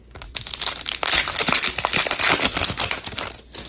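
A trading card pack wrapper being torn open and pulled off the cards, crinkling densely from about half a second in until just before the end.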